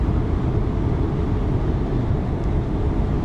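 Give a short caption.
Steady low rumble of a river cruise ship under way, with wind on the microphone.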